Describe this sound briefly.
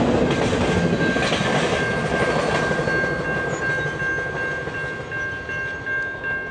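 Passing tail end of a double-stack container freight train, wheels clicking over rail joints and the rumble fading as the last cars move away.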